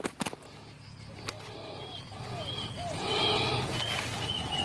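A quick run of sharp knocks in the first half-second and one more knock about a second later. Then spotted doves cooing in short repeated phrases, with small birds chirping high and thin over them.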